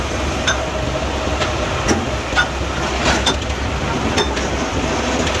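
A machine's steady low drone, with irregular light metallic clinks and knocks as a steel piston is handled in a hydraulic breaker body.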